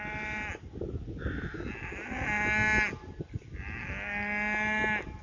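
Cattle mooing: three long, steady calls, one at the start, one midway and one near the end.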